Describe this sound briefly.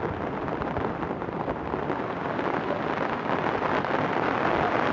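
Heavy rain falling on flooded fields and standing water.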